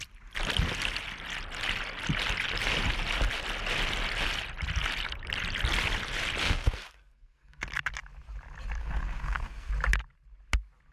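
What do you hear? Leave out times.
Flooded whitewater rushing and churning close around a kayak as it runs rapids.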